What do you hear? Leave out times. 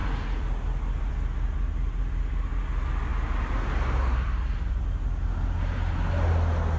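Rolls-Royce Silver Spirit II's 6.75-litre V8 running at idle, heard at the exhaust tailpipe. It is steady.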